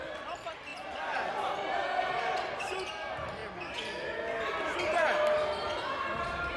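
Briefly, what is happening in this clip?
Basketball game in a large gym: voices of players and spectators, a basketball bouncing on the hardwood and sneakers squeaking.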